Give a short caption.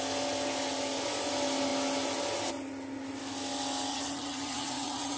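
Bench grinder running with a steady hum while a screwdriver's steel shaft is pressed against its spinning non-woven abrasive wheel.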